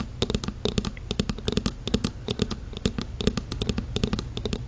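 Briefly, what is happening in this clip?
Long fingernails tapping rapidly on a clear plastic snorkel tube and a diving mask.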